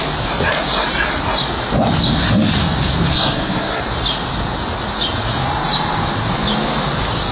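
Boxer dog giving two short woofs about one and a half and two and a half seconds in, a wary warning at something it is afraid of.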